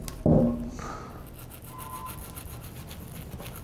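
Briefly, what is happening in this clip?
Small cleaning brush scrubbing inside a revolver's steel frame: a faint bristle rubbing.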